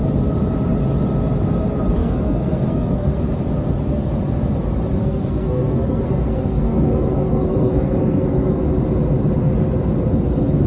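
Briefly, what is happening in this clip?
Cabin noise of an Airbus A321 taxiing.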